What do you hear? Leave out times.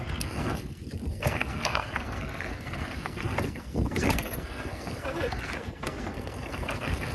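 Wind buffeting the microphone and mountain-bike tyres rolling fast over a dirt trail, with knocks and rattles from the bike over bumps.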